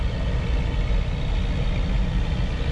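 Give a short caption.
Shay geared steam locomotive standing with steam up, giving off a steady low rumble and hiss.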